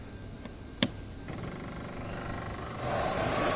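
The rocker power switch on a Mini Air AM-1 air cushion machine clicks on about half a second in, and the machine's blower motor starts up with a steady hum. Near the end a louder rushing noise comes in.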